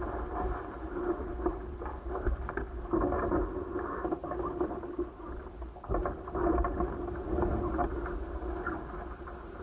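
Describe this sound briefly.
Water rushing and splashing past the hulls of a small sailing catamaran under way. The sound is muffled, with nothing high-pitched.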